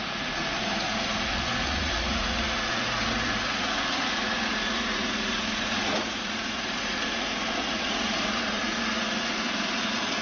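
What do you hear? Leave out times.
iRobot Roomba robot vacuum running on a hardwood floor: a steady whir of its vacuum motor and brushes.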